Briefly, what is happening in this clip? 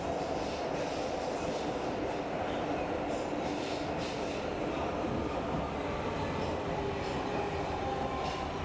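Metrowagonmash metro train heard from inside the car while running at speed through the tunnel: a steady loud rumble with several humming tones from the drive, and occasional clacks from the wheels on the rails.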